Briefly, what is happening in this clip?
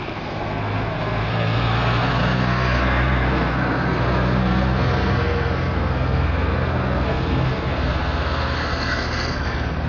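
Motor traffic passing.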